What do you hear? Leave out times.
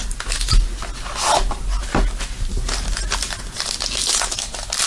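A sealed trading card box and its gold foil pack being torn open by hand.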